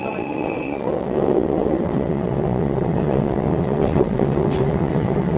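Diesel railcar running along the line, heard from inside the passenger cabin: a steady engine and running drone with a few wheel clicks over the rail joints.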